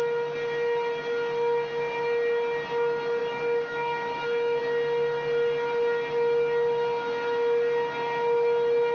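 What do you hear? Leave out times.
Sentry 3V8-H outdoor warning sirens with all-8 port rotors sounding a steady alert signal: one unbroken, steady-pitched tone with overtones, swelling and dipping slightly in loudness. Several sirens across town sound together.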